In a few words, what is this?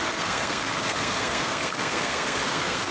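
stream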